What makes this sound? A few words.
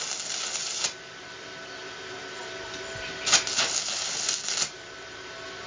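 welding arc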